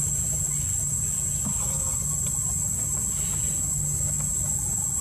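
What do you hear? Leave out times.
Insects droning steadily at one high pitch.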